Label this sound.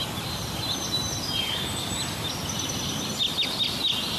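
animal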